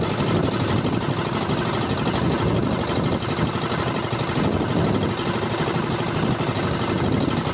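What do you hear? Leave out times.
Engine of an outrigger fishing boat running steadily with a fast, even pulse.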